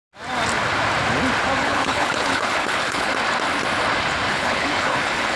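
Steady noise of surf and wind on a beach. About two seconds in comes a quick run of about eight sharp clicks, roughly four a second, lasting just under two seconds.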